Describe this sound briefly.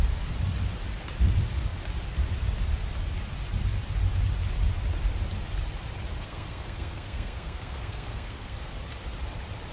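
Steady rain hissing.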